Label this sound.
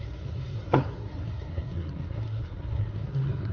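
gas burner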